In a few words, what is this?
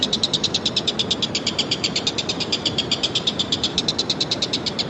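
animal chorus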